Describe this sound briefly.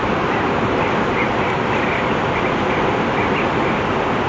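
Steady rushing of a river, with faint short bird chirps now and then.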